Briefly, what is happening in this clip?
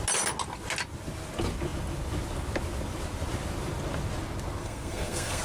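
Metal clicks, knocks and clatter of lathe tool holders being handled as a grooving tool is fitted into the mini lathe's toolpost.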